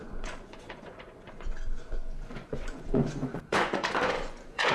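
A large sheet of paper being handled: scattered light clicks and knocks, then two louder rustles, the second near the end.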